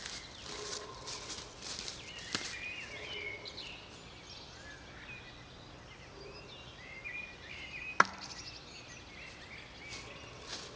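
A steel throwing knife strikes a wooden target once with a single sharp thunk and a brief ring, about two-thirds of the way in. Footsteps rustle through dry fallen leaves at the start and again near the end, and small birds chirp faintly in between.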